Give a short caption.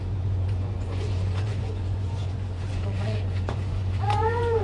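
A steady low hum with a faint murmur of voices and scattered light clicks.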